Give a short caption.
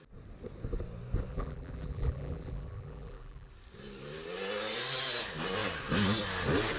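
Dirt bike engine revving up and down again and again as the bike accelerates and backs off along a rough trail, close to the rider's camera.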